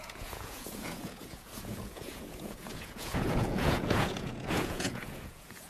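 Footsteps in wellington boots splashing out of shallow water onto sand, with a kayak hull scraping over sand and concrete as it is dragged ashore by a strap. The scraping gets louder about three seconds in.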